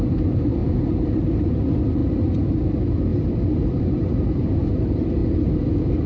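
Airbus A320 cabin noise heard from a window seat over the wing: a steady rumble of jet engine and airflow during the approach descent.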